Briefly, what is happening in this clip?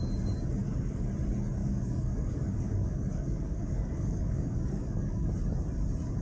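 Steady low rumble of a suburban electric train running, heard from inside the passenger carriage.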